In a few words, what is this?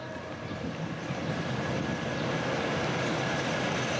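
diesel train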